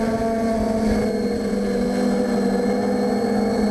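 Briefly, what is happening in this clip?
Steadidrone quadcopter's electric motors and propellers humming steadily, heard up close from the camera on board, with gusty wind buffeting the microphone.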